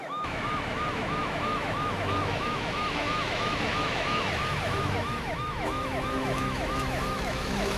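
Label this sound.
gunshot, siren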